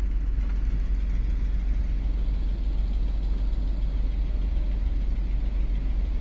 梗枋漁港, 頭城鎮更新里 - In the fishing port
In the fishing port, Traffic Sound, Birdsong sound, Hot weather, Sound of Factory